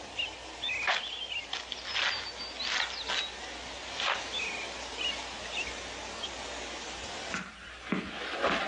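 Outdoor film ambience: birds chirping faintly now and then over a low steady background, with scattered light clicks. About seven and a half seconds in, it changes to a quieter indoor background.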